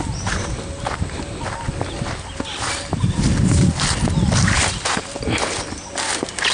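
Footsteps through dry grass and dead brush, with irregular crackles of stems and leaves throughout.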